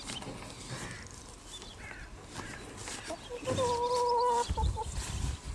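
Black Rock hens clucking softly, with one longer held call about two-thirds of the way through. A low rumble joins near the end.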